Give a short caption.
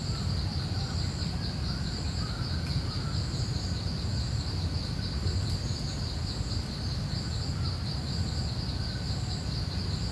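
Forest ambience: insects keep up a steady, fast-pulsing high trill, while birds give scattered short chirps. A low, even rumble of background noise runs underneath.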